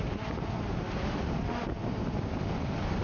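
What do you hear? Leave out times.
Quadcopter drone's electric motors and propellers whining loudly, heard through the camera on the drone itself.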